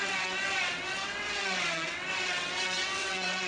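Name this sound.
power planer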